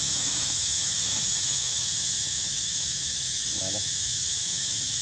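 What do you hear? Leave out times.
Steady, unbroken high-pitched drone of an insect chorus.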